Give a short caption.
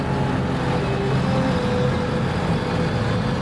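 Farm tractor engine running steadily, a continuous heavy mechanical drone.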